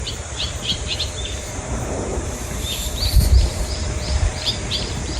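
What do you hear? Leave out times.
A small bird calling in quick runs of short, high, falling chirps, several runs in a row, over faint outdoor background noise.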